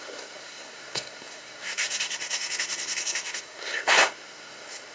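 A sanding stick rubbed quickly back and forth on a small plastic model-kit part, about eight or nine strokes a second for just under two seconds, to ease a part that is too tight a fit. A single click comes a second before it, and a short, loud rush of air near the end is the loudest sound.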